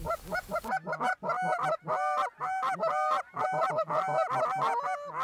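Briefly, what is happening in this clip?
Canada geese honking in a quick, repeated run.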